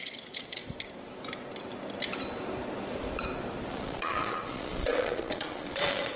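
Dried berries tipped into a plastic food-processor bowl, with light clicks and a rustling patter, then a few sharper knocks of plastic parts being handled near the end. The processor motor is not running.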